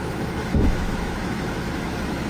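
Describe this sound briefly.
Steady running sound of a diesel BMW X5 engine idling.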